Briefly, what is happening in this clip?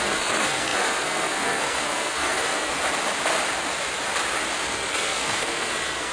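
A steady loud rushing hiss, with faint clicks and rattles of plastic steering column shrouds being pried apart and handled.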